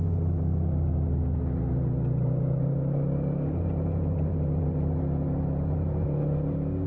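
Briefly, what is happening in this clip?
Yamaha MT-07's 689 cc parallel-twin engine running under way, heard from the bike with no wind noise.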